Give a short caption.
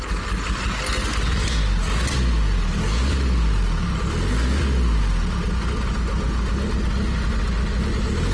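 1939 Indian Model 439's air-cooled inline four-cylinder engine kicked over from cold.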